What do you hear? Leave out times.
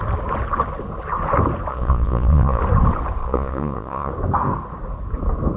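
Water sloshing and splashing around a kayak as the paddler strokes the water with his bare hands instead of a paddle, in uneven, irregular splashes over a low rumble.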